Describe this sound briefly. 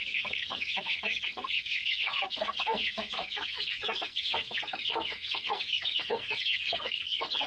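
A flock of Aseel chickens: many chicks peeping continuously in a high chorus, with lower clucking from the older birds underneath.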